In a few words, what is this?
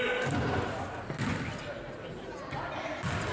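basketball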